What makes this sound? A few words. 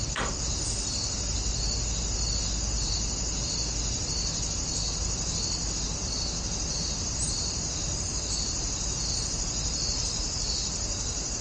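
cricket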